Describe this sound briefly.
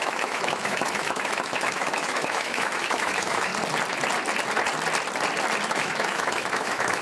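Audience of several dozen people applauding, a steady, dense clapping that holds at the same level throughout.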